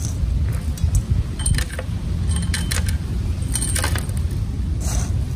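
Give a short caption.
Small rock pieces clicking and knocking against metal over a low rumble.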